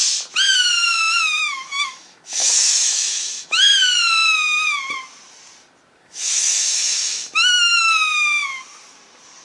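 A squeaky Christmas pudding toy squeezed three times: each time a rush of air is followed by a long squeaky whistle that slides down in pitch.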